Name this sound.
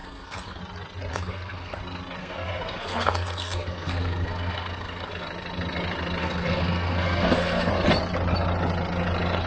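diesel engine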